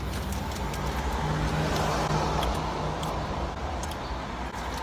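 Steady road and engine noise inside a moving car's cabin, with faint scattered clicks.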